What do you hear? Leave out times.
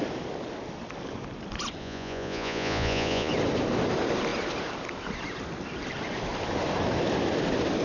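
Small surf breaking on a sandy beach, a steady wash that swells and fades as waves come in.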